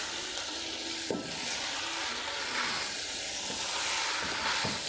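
Chicken and vegetable stir-fry sizzling steadily in a non-stick pan over a low gas flame while a spatula tosses spaghetti through it, with a few knocks of the spatula against the pan.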